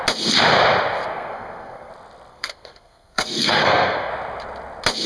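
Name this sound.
gunfire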